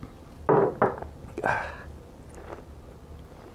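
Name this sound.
people drinking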